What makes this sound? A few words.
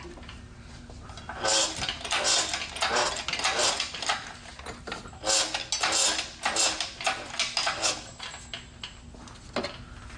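metal parts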